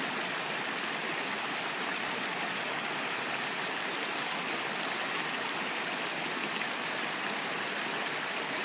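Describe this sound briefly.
Small mountain stream running shallow over rocks, a steady rush and splash of water.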